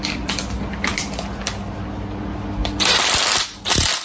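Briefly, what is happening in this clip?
Gear mechanism of a 12 V National cordless driver ratcheting: a few light clicks.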